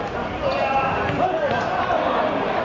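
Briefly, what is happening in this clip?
Players shouting to each other over a football match on a hard court, with several sharp thuds of the ball being kicked and bouncing.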